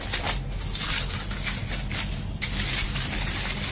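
Aluminium foil wrapper crinkling and crackling irregularly as it is folded back around a burger held in the hands, with a short break about two and a half seconds in.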